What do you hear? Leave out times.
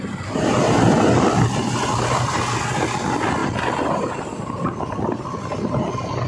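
JCB 3DX backhoe loader's diesel engine running as the machine drives along a road, a steady engine hum with wind noise on the microphone.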